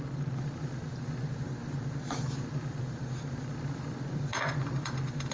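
Low steady hum with a few light clicks and taps near the end, as a nail polish brush cap and its glass bottle are handled.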